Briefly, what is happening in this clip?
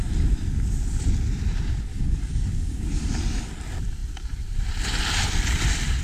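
Wind buffeting a ski-mounted action camera's microphone during a descent, a steady low rumble.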